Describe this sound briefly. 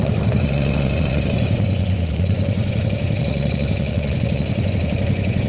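Harley-Davidson FXR's Evolution V-twin engine running as the bike rolls along and slows.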